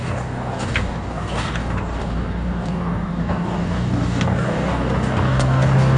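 A vehicle engine running with a steady low hum that grows louder near the end, with a few knocks as a pony's hooves step down a horse trailer's ramp.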